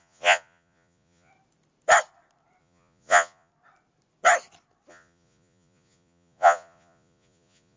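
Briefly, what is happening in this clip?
Small dog barking in short, sharp single barks, about eighteen of them at uneven intervals, sometimes two or three in quick succession.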